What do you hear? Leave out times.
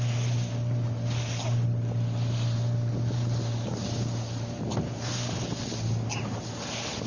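A small boat's engine running at a steady speed, a continuous low drone, with wind buffeting the microphone and water rushing past the hull in uneven surges.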